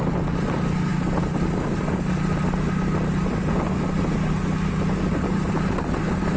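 TVS Radeon's 110cc single-cylinder air-cooled engine running steadily as the motorcycle cruises at economy speed. It gives an even hum with a steady rush of noise over it.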